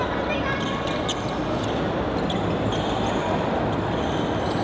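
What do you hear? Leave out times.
Basketball gym ambience: a ball bouncing on a hardwood court, sharp knocks scattered throughout, amid a hubbub of players' voices.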